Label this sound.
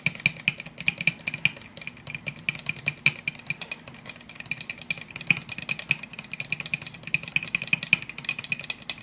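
stirring rod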